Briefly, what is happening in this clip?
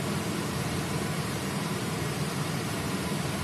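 Steady machinery hum with an even rushing hiss over it, unchanging throughout.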